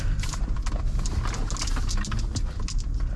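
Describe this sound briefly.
Inside the cab of a 2020 Ford F-150 Raptor driving off-road over rough dirt: a steady low rumble from the truck.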